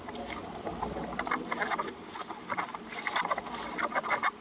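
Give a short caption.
Thin Frisk Keep Wet palette membrane sheet crinkling and rustling under the hands as it is laid over soaked paper in a plastic palette tray and smoothed flat: soft, irregular crackles and taps.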